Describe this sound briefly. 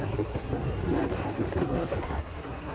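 Strong gusting wind buffeting the microphone in a severe windstorm.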